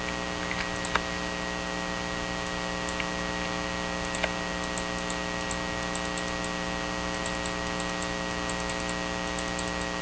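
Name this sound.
computer mouse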